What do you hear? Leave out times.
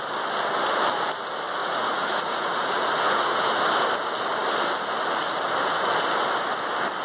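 Steady rain falling on trees, wet paving and roof tiles, a continuous even hiss of drops.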